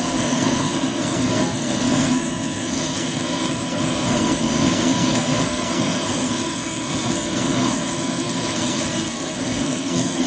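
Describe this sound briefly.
Small turbine helicopter idling on the pad with its main rotor turning, during start-up before take-off.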